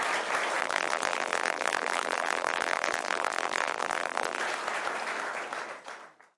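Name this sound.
applause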